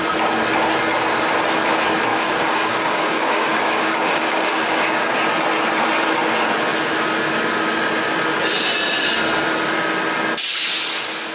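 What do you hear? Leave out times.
Yaskawa Motoman industrial robot running through a motion cycle: a steady mechanical whine from its servo drives with several held tones.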